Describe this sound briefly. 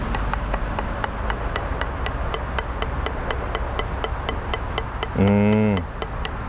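Drumsticks tapping a rubber drum practice pad in an even run of strokes, over a low steady hum of road traffic.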